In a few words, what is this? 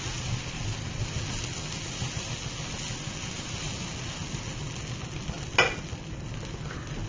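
frying batter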